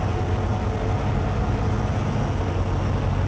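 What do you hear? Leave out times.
Loud, unbroken harsh noise from amplified contact microphones on an angle grinder cutting through a car tire and a calculator scraped on sandpaper.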